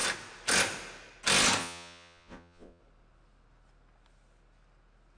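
Impact wrench fired in three short bursts, snugging a large bolt on a traction-bar bracket against the truck's chassis rail just enough to hold it while still loose, followed by a few light metal clicks and knocks.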